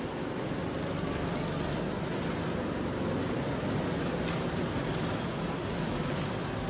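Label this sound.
go-kart engine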